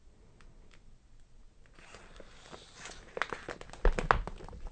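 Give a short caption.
Clear plastic sleeves on packs of scrapbook paper crinkling and rustling as they are flipped through on a shelf, with light clicks.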